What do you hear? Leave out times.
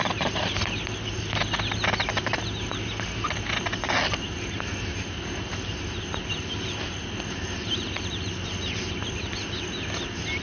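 Crickets trilling in a steady, high, even chorus.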